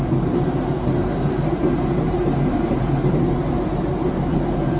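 Jet airliner cabin noise in cruise flight: a steady low rumble of engines and rushing air.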